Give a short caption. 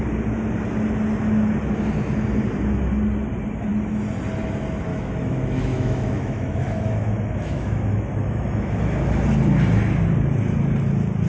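Steady low rumble of background vehicle noise with a faint engine-like hum, swelling slightly late on.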